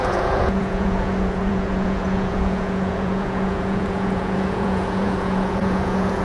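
Steady road and traffic noise with a constant low hum, changing abruptly about half a second in and again near the end.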